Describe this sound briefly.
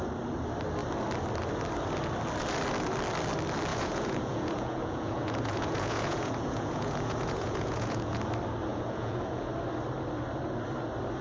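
A pack of dirt late model race cars running under power, their V8 engines making a loud, continuous wash of engine noise that swells several times.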